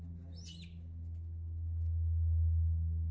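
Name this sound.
hum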